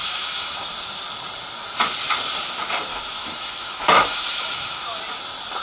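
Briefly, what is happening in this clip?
Steady hiss of an Isle of Man Steam Railway steam train, heard from inside a carriage, with a gentle pulsing and scattered light clicks.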